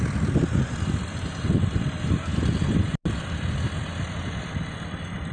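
Farm tractor's diesel engine running steadily as it pulls a reversible plough through stubble. The sound drops out for an instant about halfway through.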